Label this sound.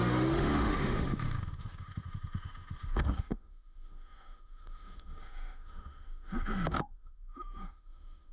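motorcycle engine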